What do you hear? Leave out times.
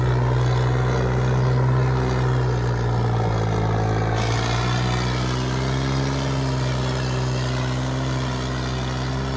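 Diesel tractor engine running hard at steady high revs, close and loud.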